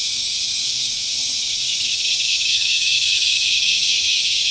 Minyon Falls, Australia: Cicadas in Summer
The sound of cicadas in Australian rainforests during summer can be intoxicatingly loud. Their slow communal pulse is quite hypnotic. On the day of this recording their call lasted for hours.